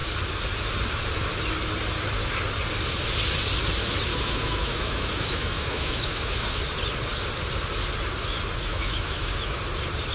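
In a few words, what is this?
insects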